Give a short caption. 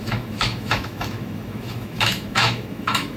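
Small clicks and taps of hand tools against the printed plastic parts of a 3D printer's extruder as it is taken apart, over a faint low hum.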